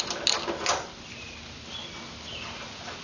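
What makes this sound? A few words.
ratchet wrench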